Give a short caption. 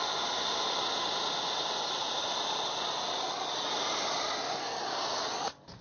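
Foam sprayer spraying wheel foam over a car wheel.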